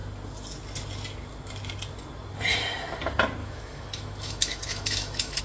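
Stainless-steel garlic press being opened and the crushed garlic scraped off it: small metallic clicks and scrapes, most of them in the second half, over a faint low hum.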